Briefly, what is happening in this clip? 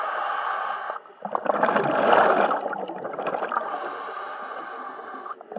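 A diver breathing through a scuba regulator underwater.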